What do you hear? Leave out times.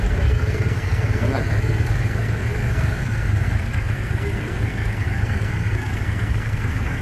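Motor vehicle engines running at low speed in a slow convoy, with people's voices in the background.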